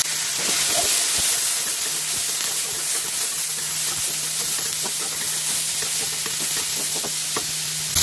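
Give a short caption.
Snow peas and crushed garlic sizzling in hot oil in a wok while being tossed with a wooden spatula, with faint scrapes and taps of the spatula on the pan.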